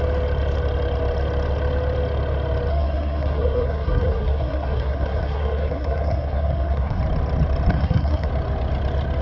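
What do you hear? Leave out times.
1939 Fordson Model N tractor's four-cylinder engine running steadily under load as it pulls a trailed plough.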